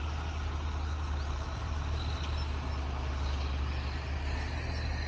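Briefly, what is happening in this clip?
Tractor's diesel engine running steadily at a distance as it works the field with a plough: a continuous low drone.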